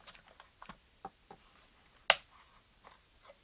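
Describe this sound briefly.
Hard plastic clicks and knocks from an action figure being handled and fitted into a plastic toy jeep.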